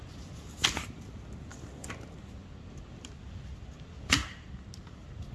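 Dead branches snapping as they are broken by hand for firewood: two sharp cracks, about a second in and again three and a half seconds later, with a few lighter crackles of twigs between them.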